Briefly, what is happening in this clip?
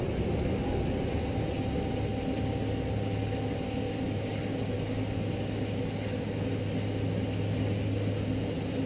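Sea Ray 330 Sundancer cruiser's inboard engines idling with a steady low hum, the boat moving forward at dead slow.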